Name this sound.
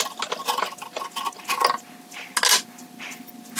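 wood lathe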